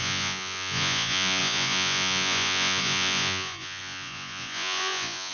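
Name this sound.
electric drill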